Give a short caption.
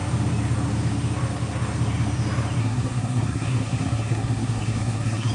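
A 2000 GMC Sonoma's 4.3-litre V6.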